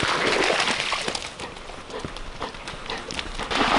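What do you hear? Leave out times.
Dog running and splashing through shallow muddy pond water.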